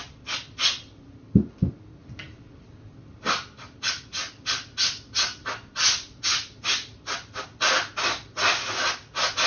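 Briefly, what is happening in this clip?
Can of compressed air blown into a pistol's grip in many short hissing blasts through its straw nozzle.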